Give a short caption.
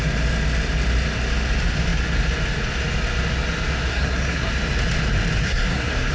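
Citroën Dyane 6's air-cooled 602 cc flat-twin engine running steadily as the car drives along, heard from inside the cabin.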